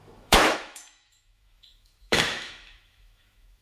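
Two pistol shots from a Sig Sauer 1911 TTT in .45 ACP, firing 230-grain round-nose reloads, about two seconds apart. A faint high metallic ring after the first shot is the steel plate being hit far downrange.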